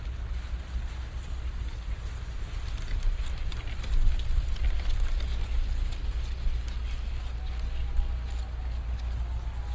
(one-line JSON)
{"title": "Radojewo, Poligonowa road - corn field", "date": "2015-09-25 11:15:00", "description": "(binaural) standing in a wilted corn field among on a breezy day. The leaves rub against each other in the wind making a sort of wooden, very dense rustle. distorted at times. (sony d50 + luhd pm1bin)", "latitude": "52.50", "longitude": "16.94", "altitude": "110", "timezone": "Europe/Warsaw"}